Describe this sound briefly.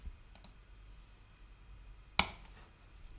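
Computer keyboard typing and clicks.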